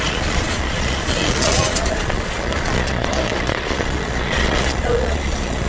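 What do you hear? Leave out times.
Steady outdoor background noise with a low rumble, faint distant voices now and then, and a few light clicks.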